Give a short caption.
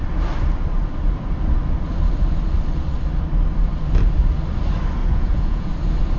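Steady in-cabin road noise of a moving car.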